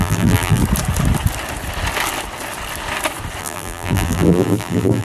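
Wind gusting on the microphone over the rolling of a Ripstick caster board's wheels on asphalt, with scattered small clicks as the 3D-printed PETG wheel's outer layer comes apart. The low rumbling gusts come at the start and again about four seconds in.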